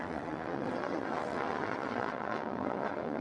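A jet aircraft flying overhead, its engine a loud, steady rushing roar.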